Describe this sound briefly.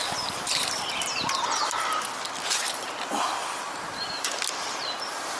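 Lakeside outdoor ambience: a soft steady hiss with scattered short chirps and a few sharp clicks.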